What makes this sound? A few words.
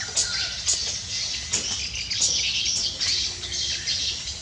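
birds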